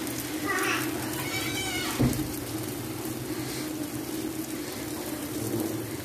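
Thin batter sizzling on a hot iron tawa as it is spread by hand, with a short high cry just after a second in and a single soft knock a moment later.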